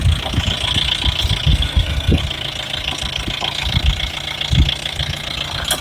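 Engine of a 4x4 jeep running at low revs as it crawls slowly over rocks and loose dirt, an uneven low rumble with occasional bumps.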